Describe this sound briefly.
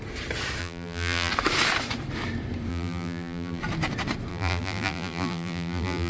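Metal tool work on a car engine: a ratchet wrench on the oil filter housing cap clicking and clinking in irregular short strokes.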